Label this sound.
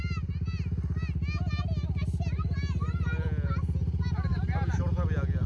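engine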